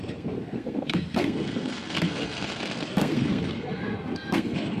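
Aerial fireworks shells bursting close overhead, a sharp bang every second or so.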